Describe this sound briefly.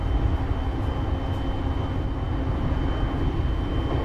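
Running sound inside a JR East E531 series electric train at steady speed: a constant heavy rumble of wheels on rail under a steady high whine, with a couple of faint knocks.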